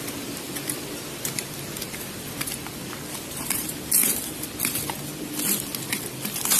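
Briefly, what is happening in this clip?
Hand tools digging into dry, stony soil around a tree stump's roots: scattered scrapes, knocks and crumbling earth.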